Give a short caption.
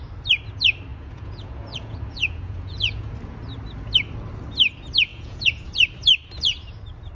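A brood of baby chicks peeping.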